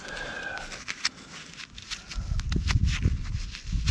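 Gloved hands breaking up clods of damp soil close to the microphone: scattered small clicks and crumbles, then heavier irregular thuds and rumbling from about halfway through.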